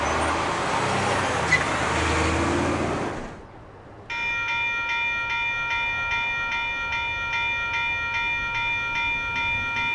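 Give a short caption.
A freight train rolls past with a steady rumble and clatter of wheels on rail, and a thin, steady high squeal runs over it. After a sudden cut, a level-crossing bell rings in a fast, even pulse.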